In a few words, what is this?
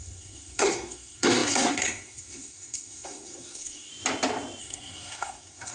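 cooking utensils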